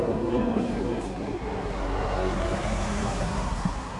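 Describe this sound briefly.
City street traffic: a steady rumble of engines and tyres.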